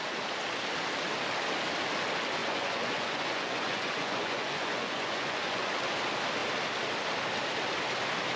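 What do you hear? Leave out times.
The Gradašnica river rushing over rocks and small cascades, a loud, steady wash of water noise.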